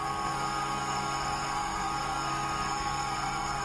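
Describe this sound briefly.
Align T-Rex 550E electric RC helicopter heard through its onboard camera: a steady mechanical whine from the motor and drivetrain over a hum and noise from the rotors. The pitch dips slightly a few times.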